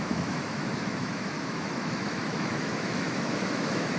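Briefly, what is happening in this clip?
Pacific Ocean surf breaking and washing up over a sandy beach, a steady, unbroken wash of water noise.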